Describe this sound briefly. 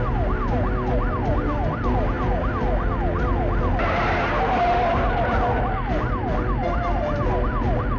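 Police siren in fast yelp mode.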